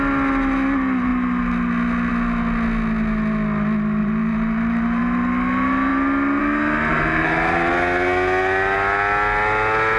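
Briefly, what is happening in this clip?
2008 Yamaha R6's 600 cc inline-four engine at racing revs.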